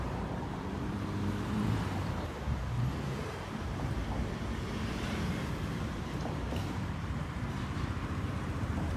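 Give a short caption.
Street traffic: cars running along a road, a steady engine rumble with tyre noise.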